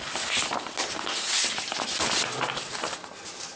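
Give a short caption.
Paper and thin card rustling and sliding as a documentation sleeve and its leaflets and stickers are handled in cotton gloves, with frequent sharp clicks and taps.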